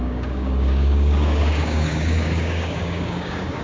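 A car driving past, its engine rumble swelling to loudest about a second in, then slowly fading as it moves away.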